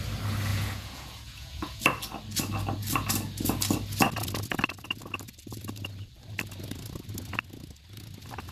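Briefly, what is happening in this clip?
Stone pestle crushing and grinding chillies, shallots and garlic on a flat stone cobek mortar: repeated knocks and scrapes of stone on stone.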